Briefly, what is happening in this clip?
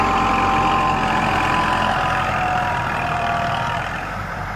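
Kubota MU4501 tractor's 45 hp diesel engine labouring under heavy load as the 4WD tractor struggles to drag a two-unit trolley through deep mud.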